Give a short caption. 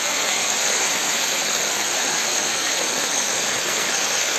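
A shallow rocky creek running over small cascades, water splashing steadily down the little drops.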